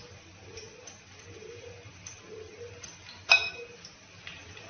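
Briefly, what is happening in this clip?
A spoon clinking lightly and irregularly against the batter bowl and the karahi as pakora batter is dropped into the frying oil.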